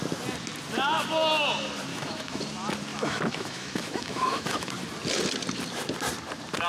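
Footballs being struck on a grass training pitch: short sharp thuds, a small one just after the start and the loudest about three seconds in.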